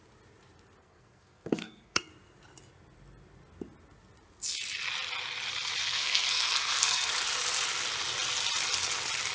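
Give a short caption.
Rice batter for kallappam hitting a hot black griddle pan.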